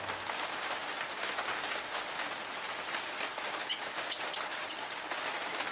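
Young blue tit giving faint, short, high-pitched chirps, a cluster of them from about halfway through, over a low steady hiss.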